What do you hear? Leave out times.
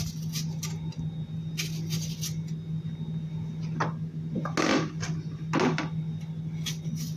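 Kitchen knife peeling a kiwi: short scraping swishes of the blade against the fruit's skin.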